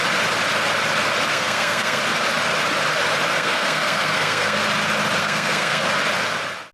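Steady rush of a shallow river running over stones. Near the end it fades and cuts off for a moment, then a similar steady rush of water resumes.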